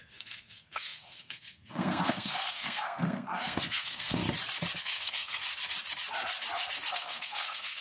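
Sandpaper rubbed by hand over the plastic seat of a monoblock chair in quick, even back-and-forth strokes. It starts about two seconds in, after a few handling clicks.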